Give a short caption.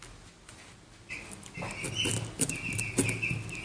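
Dwarf rabbit chewing raw carrot: rapid, crisp crunching in runs.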